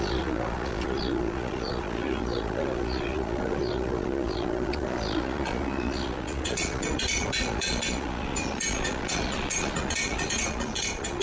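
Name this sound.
spoon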